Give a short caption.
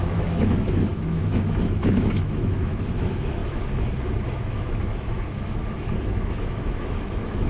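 Bicycle ride heard from a bike-mounted action camera: a steady rumble of tyres on the paved road, with frequent short rattles and knocks as the bike goes over bumps.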